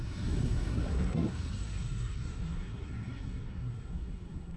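Electric-powered foam RC plane in flight, its 3536 1200 kV motor and propeller giving a thin whine that drifts slightly in pitch as the plane moves, over a steady low rumble. It is a little louder in the first second and a half, then eases off.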